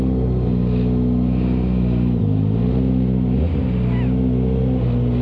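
Kawasaki ZX-4RR's inline-four engine with a cat-deleted exhaust running at a steady speed. The engine speed dips briefly a little under two and a half seconds in and again about three and a half seconds in.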